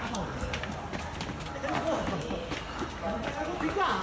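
Footsteps of several people climbing a staircase, with voices talking throughout.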